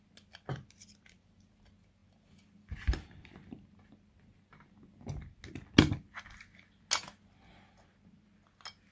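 Sharp metallic clicks and scrapes as a North American Arms .22 mini revolver is handled in its stainless-steel belt-buckle holder and worked loose from it, about seven separate clicks with the loudest about six seconds in.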